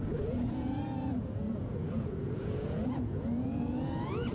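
FPV racing quadcopter's brushless motors whining, the pitch rising and falling as the throttle changes, with a sharp rising whine near the end as it punches out.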